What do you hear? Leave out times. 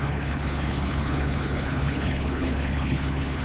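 Wood chipper's engine running steadily, its note shifting now and then.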